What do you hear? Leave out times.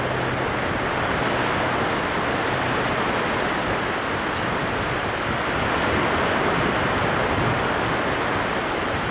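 Calm sea at very low tide: small waves breaking gently along the distant water's edge.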